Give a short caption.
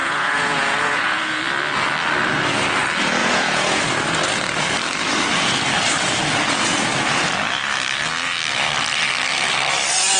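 Motocross bike's single-cylinder four-stroke engine, a 2021 Honda CRF450R, being ridden hard with the throttle opening and closing so the pitch rises and falls repeatedly over a rush of noise.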